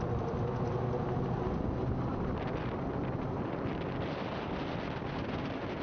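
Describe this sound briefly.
Electric golf cart with an upgraded drive motor running at speed on pavement.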